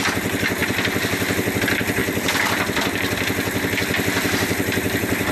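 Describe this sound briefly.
Small engine of a drum concrete mixer running steadily, with scattered scrapes and knocks of shovels and stones throughout.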